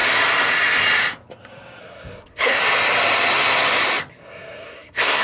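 A toy car's balloon being blown up by mouth: three long breaths blown into it, each about a second and a half, with short pauses between.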